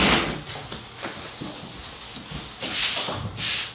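Pizza dough being slammed and kneaded on a flour-covered folding table: one loud thud just after the start, then a few lighter knocks and some rubbing.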